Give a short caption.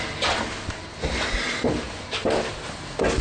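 Handling noise from a handheld camera being carried around a small room: scattered soft knocks and clicks.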